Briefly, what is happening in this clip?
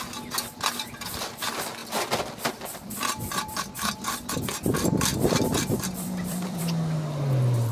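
A garden rake scraping over the lawn in repeated short strokes as pruned cherry twigs are gathered.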